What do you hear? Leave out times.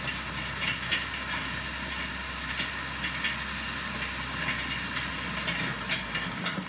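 LiuGong motor grader's diesel engine running under load as its blade pushes gravel and soil, with steady crunching and clattering of stones.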